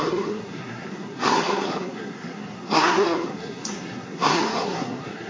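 Heavy, hard breathing of a man shadowboxing at full effort: a sharp breath about every second and a half, four in all, each fading out before the next.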